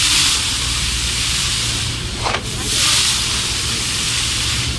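Concrete pump pushing concrete through the delivery line in a regular cycle: a short sharp knock about halfway through, and a hissing surge lasting under a second twice, repeating about every two and a half seconds. A steady low engine hum runs underneath.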